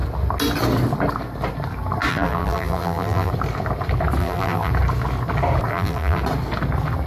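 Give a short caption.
Pork sinigang broth bubbling steadily in a pan on the stove.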